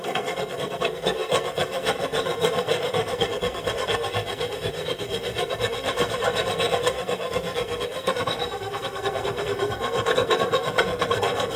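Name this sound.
metal file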